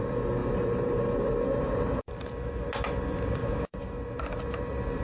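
Light metal clicks and clinks as a silver coin and a steel die are handled and set in place, with two sharp clinks about two and a half seconds in and a few fainter ticks later, over a steady low hum.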